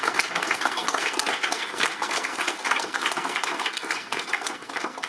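Audience applauding: many people clapping together, dense and steady, stopping suddenly at the end.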